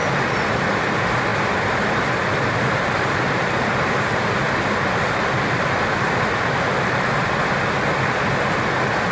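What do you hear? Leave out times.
Steady, even rushing of a flowing stream, with a few faint high chirps above it.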